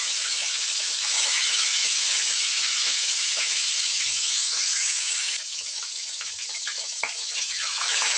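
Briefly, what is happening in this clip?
Barracuda pieces frying in hot oil in a wok.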